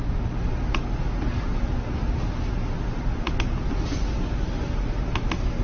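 Computer mouse clicks: about seven short sharp clicks, two of them in quick pairs, over faint room hiss.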